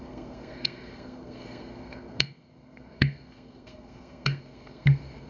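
Wooden rolling pin being worked back and forth over a sheet of dough on a countertop, giving sharp, irregular clicks and knocks about once a second.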